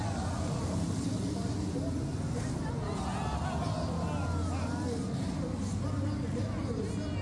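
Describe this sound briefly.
Many demolition derby cars' engines running and revving together, with pitches gliding up and down. Crowd voices sound over them.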